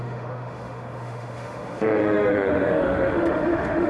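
Outdoor street background with a low hum, then about halfway through a much louder steady engine drone of nearby street traffic starts suddenly and keeps going, wavering slightly in pitch.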